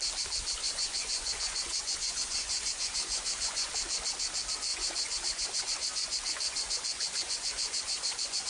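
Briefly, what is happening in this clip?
Chorus of insects, such as crickets or cicadas, giving a steady, high-pitched buzz that pulses at a fast, even rate, over a faint low rumble of outdoor ambience.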